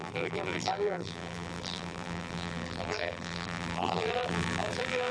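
A steady low engine hum from a running vehicle with street traffic, with men talking over it.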